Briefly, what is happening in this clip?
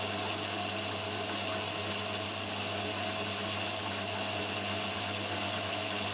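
Myford ML7 lathe running steadily at 500 rpm with a boring head and insert boring bar taking a boring cut in a metal block: a constant, even machine hum.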